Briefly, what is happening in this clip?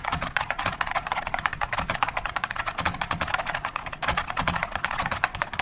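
Continuous fast typing on a modified IBM Model M keyboard (the 60% M64) with its original keycaps, the buckling-spring switches clicking in a dense, unbroken stream.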